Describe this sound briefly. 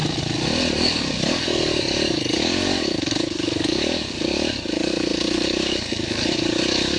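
Dirt bike engine running on a rough trail, heard up close from the rider's own bike, its revs rising and falling over and over with throttle changes.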